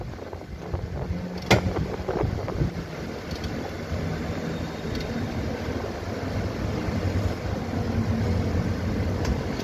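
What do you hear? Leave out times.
Nissan Serena C27 engine running steadily at idle, the ribbed drive belt turning the alternator and pulleys.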